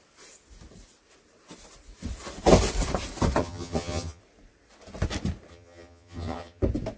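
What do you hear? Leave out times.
Kittens play-fighting on a board: irregular bursts of claws scratching and paws scuffling, with sharp clicks and light knocks.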